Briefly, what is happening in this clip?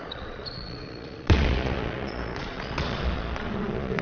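Table tennis play in a gym hall.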